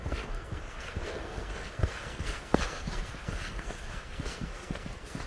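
Footsteps on a muddy dirt path: a run of soft, irregular steps, faint and close to the microphone.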